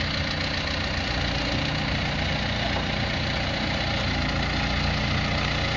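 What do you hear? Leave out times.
John Deere 410L backhoe loader's diesel engine running steadily while the backhoe boom is worked.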